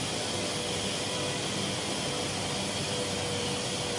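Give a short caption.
Air-powered orbital polisher running on a car body's painted roof: a steady air hiss with a faint whine.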